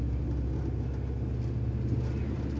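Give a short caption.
Bus engine and road noise heard from inside the cab while driving, a steady low drone.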